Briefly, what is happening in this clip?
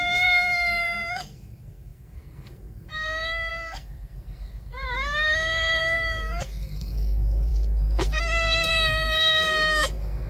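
Cat yowling while mating.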